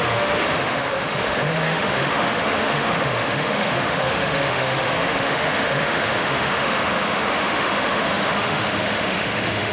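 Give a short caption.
Leyat-Helica propeller car running, its engine and front propeller making a loud, steady sound.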